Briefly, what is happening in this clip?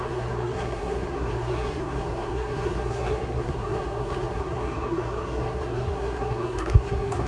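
Somfy ST30 wirefree battery motors humming steadily as they lower several cellular shades on reel lift systems.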